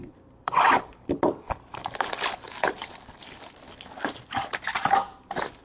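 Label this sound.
plastic wrapper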